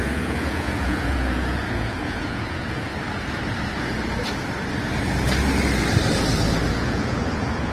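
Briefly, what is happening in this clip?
Street traffic: a steady hum of cars on the road.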